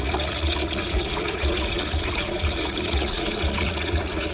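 Water from a small polystone fairy-castle waterwheel fountain falling steadily from its spout into the basin below, a continuous trickling splash, with irregular low thumps.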